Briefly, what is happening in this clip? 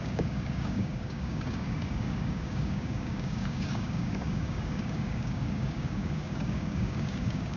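Steady low cabin rumble inside a Boeing 787-9 airliner.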